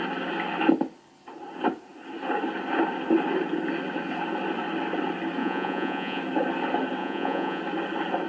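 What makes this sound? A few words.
chicken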